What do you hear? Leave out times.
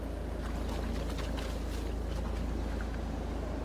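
Fishing boat's engine running steadily, with wind noise on the microphone.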